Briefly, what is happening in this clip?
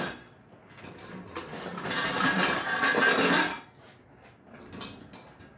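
Engine stand's swivel head turning a Honda K20 long block over.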